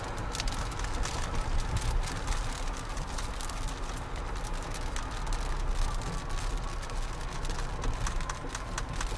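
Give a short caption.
Storm wind and rain heard from inside a vehicle: a deep steady rumble of wind buffeting the car.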